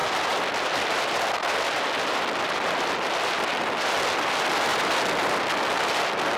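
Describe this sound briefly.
Steady rushing wind noise on the microphone of a camera mounted on moving bicycle handlebars.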